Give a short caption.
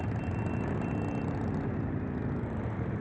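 Motorcycle engines and road traffic running, the engine pitch rising and falling.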